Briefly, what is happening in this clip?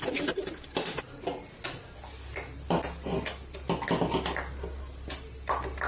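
Wooden tea-stirrer sticks cut with pliers and handled on a wooden table.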